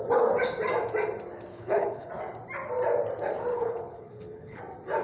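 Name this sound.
dog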